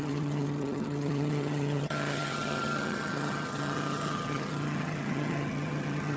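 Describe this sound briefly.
Lawn mower engine running steadily while mowing.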